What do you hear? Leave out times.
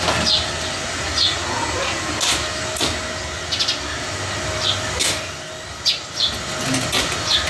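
Electric arc welding from a small inverter welder: the arc crackles in short, sharp strikes and sputters.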